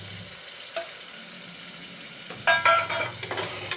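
Wet onion and ginger-garlic masala sizzling in an aluminium pressure cooker as a spatula stirs it, with a small knock about a second in and a louder stretch of the spatula scraping against the pot near the end.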